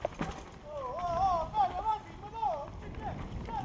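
Mountain bike rattling and clattering over rocks and loose dirt on a steep descent, with a steady rush of wind on the helmet camera's microphone. A voice calls out in a wavering high pitch through the middle.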